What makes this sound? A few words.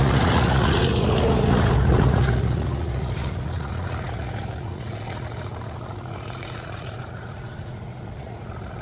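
diesel locomotive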